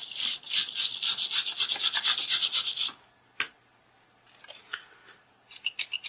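Toothbrush scrubbing the carbon contact pads of a rubber remote-control keypad with isopropanol: quick back-and-forth strokes, about six a second, stopping about two and a half seconds in. Then a click, a few fainter rubbing strokes and a low knock near the end.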